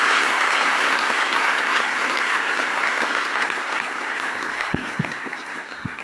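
Audience applauding, the clapping dying away over the last couple of seconds, with a few low thumps near the end.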